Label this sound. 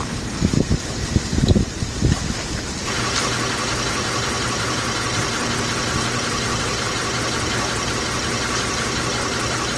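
engine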